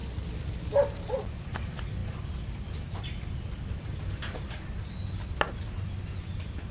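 Puppies whimpering twice, briefly, about half a second in, over a steady low rumble. From about a second and a half a steady high whine sets in, with a few faint clicks.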